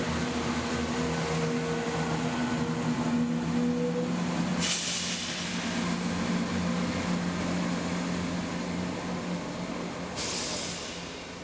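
CrossCountry Class 170 Turbostar diesel multiple unit running through the station: the underfloor diesel engines drone and the wheels run on the rails, with a sudden hiss about five seconds in and again near the end. The sound fades as the train draws away.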